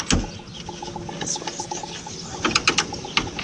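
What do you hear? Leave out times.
Scattered clicks, taps and sharp snaps of a hand tool working against the plastic and metal of a headlight mounting.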